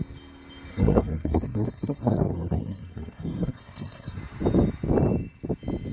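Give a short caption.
Tube wind chime ringing in the wind, its tubes struck again and again in overlapping high tones.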